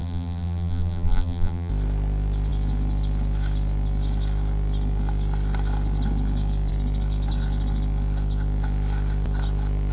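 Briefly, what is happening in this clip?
Steady low electrical hum.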